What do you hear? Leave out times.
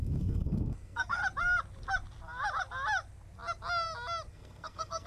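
Wind buffeting the microphone.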